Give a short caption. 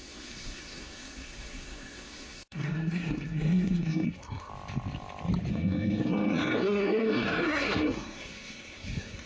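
Elephant calls.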